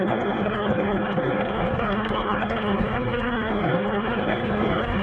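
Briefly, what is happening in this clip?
Broce Broom RJ350 sweeper running at a steady working speed.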